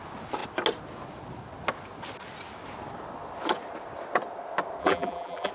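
A handful of short clicks and knocks at irregular intervals, the sharpest about half a second in: a wooden churchyard gate and its latch being opened and shut, with footsteps on the paved path.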